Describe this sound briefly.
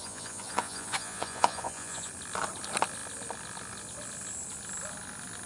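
Steady dusk chorus of insects, a high continuous buzz over a lower steady trill, with a few short sharp clicks scattered through it.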